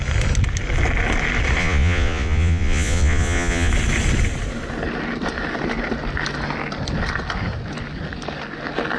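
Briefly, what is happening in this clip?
Mountain bike ridden along a dirt trail: tyres crunching and rattling over loose gravel, with wind buffeting the microphone.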